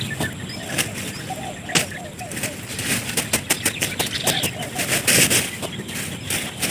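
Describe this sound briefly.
A hand blade hacking through tall grass and weeds, with irregular sharp chops and the rustle of cut stems being pulled aside.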